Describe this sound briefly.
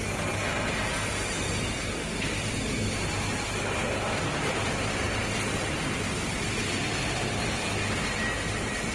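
Overhead gantry sorting robot with vacuum suction-cup heads working over a laser-cut steel sheet.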